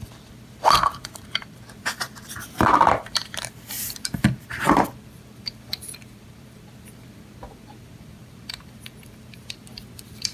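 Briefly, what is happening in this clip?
Hands opening a plastic surprise egg and handling the small toy train tender inside.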